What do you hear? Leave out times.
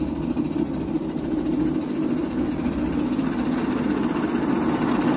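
Roundhouse Billy live-steam garden-railway locomotive running along the track, its sound growing louder as it draws near.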